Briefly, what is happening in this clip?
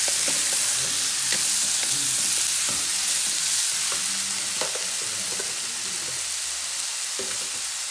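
Cubed boneless chicken sizzling in hot oil with fried onions in a non-stick pan.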